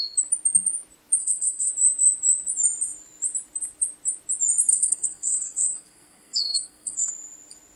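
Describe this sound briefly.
Small forest birds calling: many short, very high, thin calls repeated throughout.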